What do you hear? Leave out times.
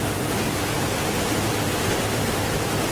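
Steady rush of falling water from a waterfall on a mountain creek.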